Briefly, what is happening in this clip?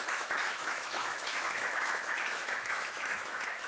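Audience applauding.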